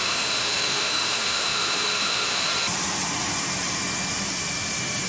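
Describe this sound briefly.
Fighter jet engines running on the ground: a steady high-pitched whine over a loud hiss.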